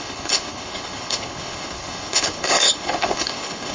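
Metal tweezers set down on a metal parts tray: a short clatter of clinks about two and a half seconds in, followed by a few lighter ticks.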